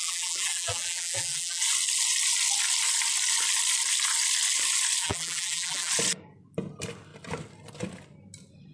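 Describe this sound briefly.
Hot oil sizzling steadily in a frying pan as chillies, garlic and onion fry, with a metal ladle clicking against the pan.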